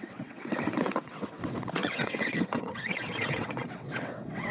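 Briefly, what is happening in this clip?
Short, irregular zipper-like rasps from hands working fishing line at a baitcasting reel.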